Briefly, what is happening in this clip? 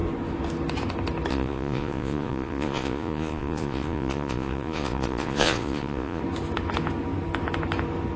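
Keypad buttons of a Nokia 2660 flip phone being pressed with the thumbs: a scatter of light plastic clicks, some in quick runs.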